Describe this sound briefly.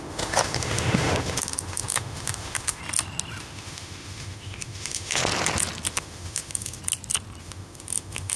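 Eastern chipmunk rummaging in a plastic tray of in-shell peanuts: irregular sharp clicks and crinkles, singly and in quick runs, as the dry shells knock and rustle.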